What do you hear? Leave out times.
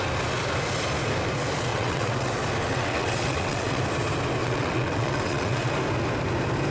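Four-engine Airbus A340 on its takeoff roll, its jet engines at takeoff thrust: a loud, steady rumble that slowly loses its higher tones and fades a little as the aircraft moves away down the runway.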